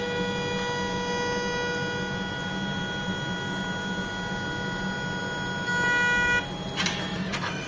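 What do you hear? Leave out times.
Canon Selphy compact photo printer printing a photo.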